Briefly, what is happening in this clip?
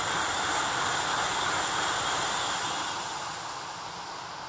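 JR East E5 series Shinkansen passing at high speed into a tunnel.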